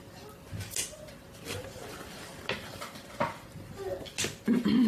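Wet mouth sounds while eating: a few sharp lip and tongue smacks, then a short voiced murmur near the end.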